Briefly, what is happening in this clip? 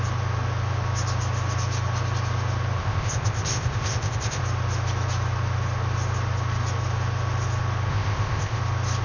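Paintbrush strokes scratching against a canvas, in quick runs of short strokes with pauses between, over a steady low hum and a faint steady whistle-like tone.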